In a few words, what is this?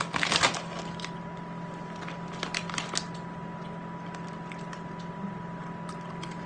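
snack bag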